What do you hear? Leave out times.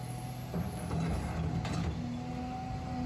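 Caterpillar 323 excavator's diesel engine running steadily.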